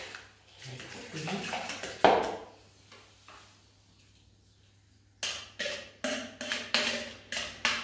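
Fork clattering in a plastic mixing bowl of beaten egg and chard, with one loud knock about one and a half seconds in. Near the end comes a run of about eight sharp knocks, two or three a second, as the bowl is tapped and scraped to empty the egg mixture into an aluminium baking tray.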